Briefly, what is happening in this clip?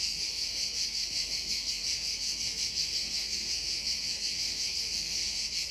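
Cicadas singing in a dense chorus.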